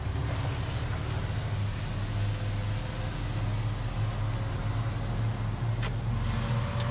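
Steady engine and road noise of a road vehicle on the move, with a low hum throughout. A single sharp click about five and a half seconds in.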